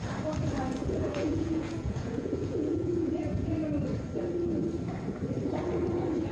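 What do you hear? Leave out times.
A horse cantering on soft indoor arena footing, its hooves landing as dull thuds.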